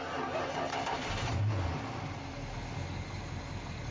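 1971 Plymouth Road Runner's 340 cubic-inch V8 cold-cranked by the starter for about a second, then catching with a short rev and settling into a steady idle.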